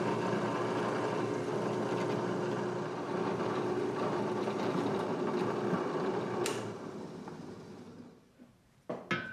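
Drill press running with a steady hum, its twist bit boring through a steel bar. There is a sharp click about six and a half seconds in, and the running fades out over the next second or so. A few short ringing metal clinks come near the end.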